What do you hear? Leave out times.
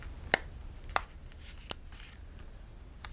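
Cardstock being handled and foam adhesive dots pressed onto its back by hand: about five small sharp clicks and soft paper rustles over a low steady hum.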